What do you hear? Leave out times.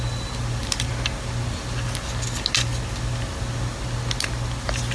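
Plastic parts of a Transformers Studio Series 29 Sideswipe action figure clicking and snapping as it is transformed by hand: scattered, irregular clicks, a few sharper than the rest, over a steady low hum.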